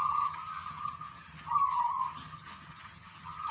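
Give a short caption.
Zebra dove (perkutut) cooing.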